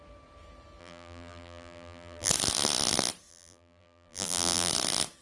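MIG welding arc laying two tack welds: two crackling bursts of about a second each, the first about two and a half seconds in and the second about two seconds later, each trailing off in a brief fainter hiss.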